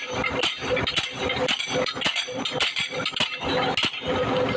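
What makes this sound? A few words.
wrench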